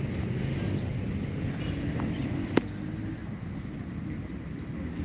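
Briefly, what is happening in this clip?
Steady low rumble of road traffic.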